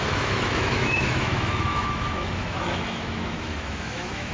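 Street traffic noise: a vehicle's engine and tyres rumbling past on the road, swelling about a second in and easing off after about three seconds.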